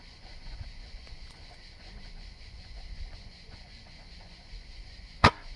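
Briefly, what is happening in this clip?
Airsoft sniper rifle firing.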